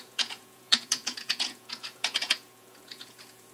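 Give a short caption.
Typing on a computer keyboard.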